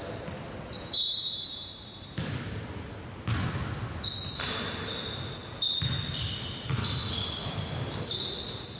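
Basketball game on a gym court: the ball thuds on the floor now and then while sneakers squeak sharply again and again, echoing in the hall.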